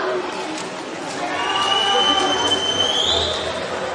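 Murmur of many voices echoing in an indoor swimming hall. A thin, steady high-pitched tone comes in about one and a half seconds in, holds for about two seconds, and rises briefly before it stops.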